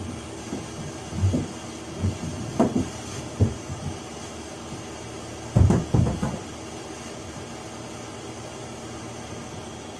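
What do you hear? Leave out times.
Canister vacuum cleaner running with a steady hiss. Scattered knocks and thumps break in.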